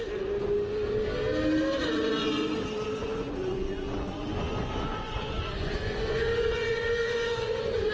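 Racing motorcycles passing at speed at high revs. The engine pitch falls as one bike goes by right at the start, then steps through gear changes, and more bikes approach near the end.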